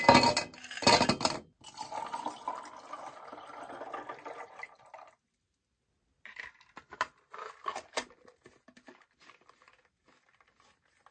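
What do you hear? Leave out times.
A stainless steel kids' water bottle and its plastic flip-up straw lid being handled.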